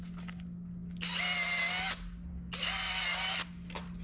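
Power drill boring into a hardwood deck board in two bursts of about a second each, its motor whining steadily under load during each.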